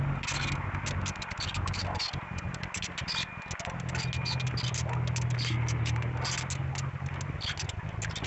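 Irregular light ticking and pattering of rain drops dripping on papaya leaves, over a steady low hum.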